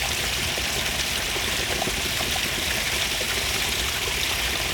Running stream water, Psohlavců, Praha, Czechia - Running stream water, a plane and passing traffic
Praha, Česko